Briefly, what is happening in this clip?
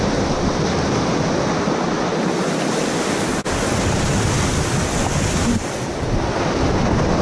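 Whitewater rapids rushing and splashing over the bow of a packraft, with spray hitting close to the microphone.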